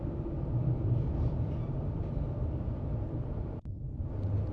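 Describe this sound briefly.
Steady rumble and running noise of a Queensland Rail suburban train, heard from inside a carriage while it is moving.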